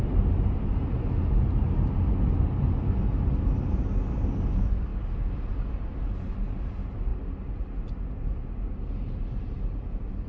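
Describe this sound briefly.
Road noise heard inside a moving car's cabin.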